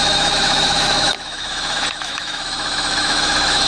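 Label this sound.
car engine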